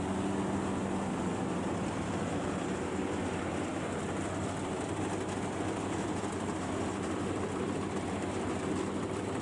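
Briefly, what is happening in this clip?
World WOD102Plus rice combine harvester running at work: its engine drones steadily along with the clatter of the cutting header and threshing gear as it cuts and threshes rice.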